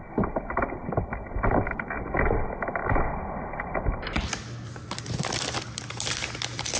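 Cat chewing and licking at the twist-tied end of a plastic bag, the plastic crinkling in irregular crackles and clicks. About four seconds in the crinkling turns sharper and brighter over a steady low hum.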